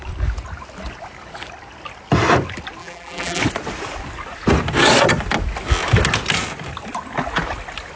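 Canoe paddles dipping and pulling through calm stream water: a few separate splashing strokes, the loudest about halfway through.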